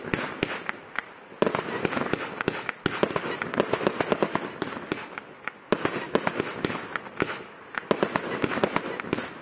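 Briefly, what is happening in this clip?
X-CITE Night Ghost compound firework (a multi-shot cake) firing a fast, unbroken run of shots, with dense pops and bangs throughout as the stars burst.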